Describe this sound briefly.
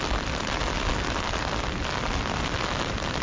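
Steady rain pattering on an umbrella held overhead, a dense hiss dotted with many small drop ticks.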